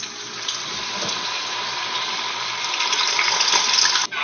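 Churro dough sizzling as it goes into hot oil in a wok: a steady, dense frying hiss that starts just after the beginning, then breaks off sharply near the end before picking up again.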